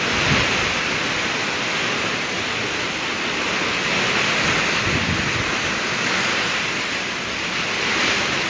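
Typhoon wind and driving rain, a loud steady rush of noise, with deeper gusts about half a second in and again around five seconds in.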